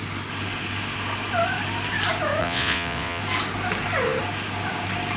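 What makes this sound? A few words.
dog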